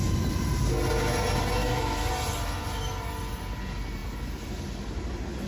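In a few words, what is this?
train horn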